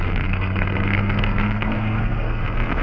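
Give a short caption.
Motorcycle on the move, heard from the bike under heavy wind noise on the microphone.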